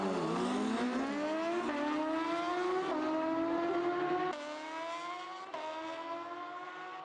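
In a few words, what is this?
motorcycle engine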